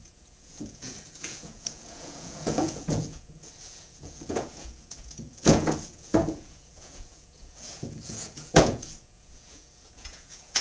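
Wooden shadow box being lifted, tilted and set down on a workbench: a series of knocks and clunks of wood on the bench, the two loudest about five and eight seconds in.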